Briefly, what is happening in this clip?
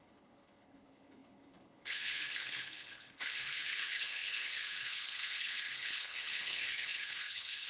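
Feigao 540 brushless motor in a 1:8 Thunder Tiger conversion driving its pinion and spur gear, with a loud rapid ratcheting clatter.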